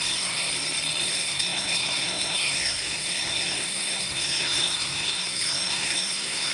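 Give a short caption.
A 4.5-inch angle grinder with a diamond turbo wheel grinding thinset mortar off a concrete floor. It runs steadily at full speed with a high motor whine over the scraping of the wheel on the floor.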